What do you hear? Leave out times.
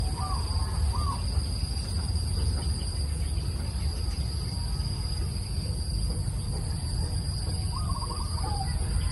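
Steady high-pitched drone of insects, with birds calling over it.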